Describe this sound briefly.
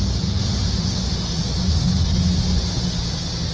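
Steady outdoor background noise: a continuous high-pitched hiss over a low, unsteady rumble.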